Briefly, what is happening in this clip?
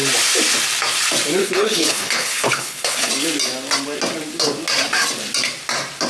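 Ladle stirring a vegetable curry in a large iron wok.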